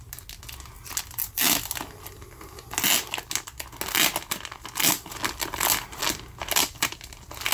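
Clear plastic wrapping on a comic book being picked at and peeled open by hand: irregular crinkling and crackling, with a few sharper crackles.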